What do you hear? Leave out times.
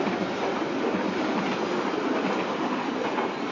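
A diesel locomotive's horn blast ending.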